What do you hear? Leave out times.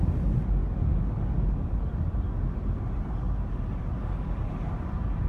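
Road noise from a car driving on a highway.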